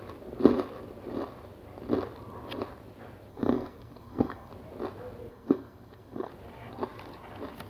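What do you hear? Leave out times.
Biting into a crunchy black sesame and whole-grain cereal bar, with a couple of sharp cracks.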